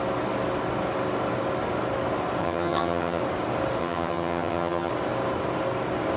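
Steady faint hiss with a faint steady hum, and a light click about two and a half seconds in and another about a second later.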